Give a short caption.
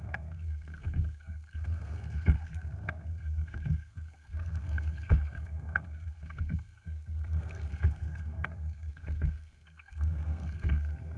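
A cedar-framed, cloth-covered sliding-seat rowing wherry under way: a steady low rumble of water along the hull.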